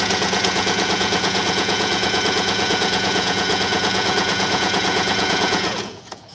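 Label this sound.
sewing machine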